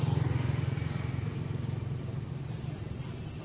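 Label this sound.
vehicle engine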